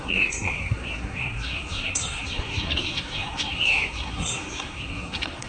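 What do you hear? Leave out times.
Female eastern bluebird chattering.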